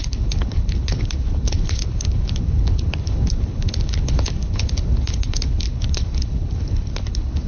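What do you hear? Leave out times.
Wood fire crackling and popping in a fireplace, many irregular small pops over a steady low rumble.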